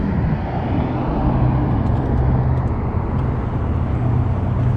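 Street traffic: a steady low engine hum from a road vehicle over the rushing of passing traffic, with a few faint ticks.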